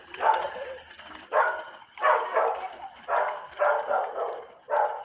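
A dog barking repeatedly, about six short barks spaced roughly a second apart.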